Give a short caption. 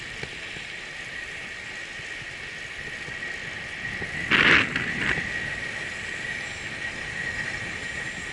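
Bicycle rolling along a paved trail at about 22 km/h: steady tyre and air noise with several short, loud rattles, and a steady high-pitched insect drone that comes and goes in strength.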